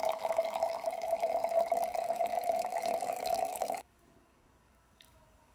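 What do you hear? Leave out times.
Red wine poured from a bottle into a stemmed glass: liquid splashing into the glass with a filling tone that rises slightly as it fills.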